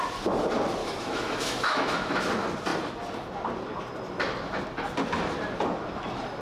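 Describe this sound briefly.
Candlepin bowling alley din: balls rolling on the lanes and pins knocking down, with several sharp knocks over a steady rumble, and people talking in the background.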